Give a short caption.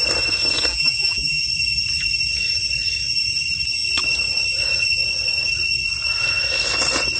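Close-up eating sounds: slurping rice porridge from a large spoon and chewing, with a few sharp clicks.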